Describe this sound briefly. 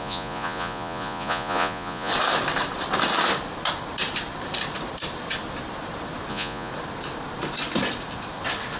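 Red fox eating from a bowl on a plastic table: faint, irregular clicks and crunches.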